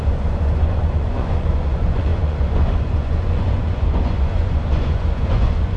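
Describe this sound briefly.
Local diesel railcar running along the line, heard from inside the carriage: a steady low rumble of engine and wheels on rail.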